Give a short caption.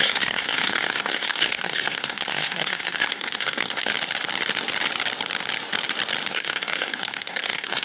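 Nemo Fish ground fountain firework spraying sparks from three spouts: a loud rushing hiss full of fast crackles.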